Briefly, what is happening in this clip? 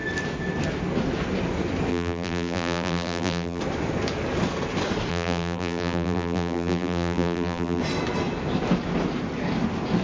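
Heritage electric tram running on its track, heard from on board: a steady rumble of the wheels and running gear, with frequent clicks and rattles.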